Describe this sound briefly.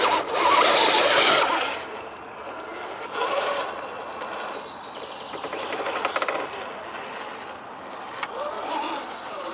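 Electric motor and geared drivetrain of a radio-controlled scale rock crawler whining as it creeps over rocks. The pitch rises and falls with the throttle.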